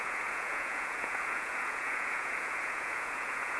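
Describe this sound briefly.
Steady hiss of band noise from an amateur radio receiver on the 40-metre phone band with no station transmitting, cut off sharply above about 3 kHz by the single-sideband receive filter.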